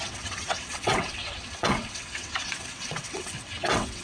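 Wooden spatula stirring ground coconut paste into curry gravy in a stainless steel pot, with a few short scrapes and knocks of the spatula against the pot.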